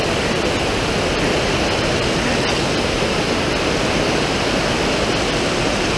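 Mountain creek rushing and cascading over rocks and boulders, a loud steady rush of white water close by.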